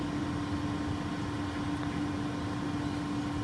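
Cooling tower plant machinery running: a steady hum with one strong constant tone over a low rumbling noise.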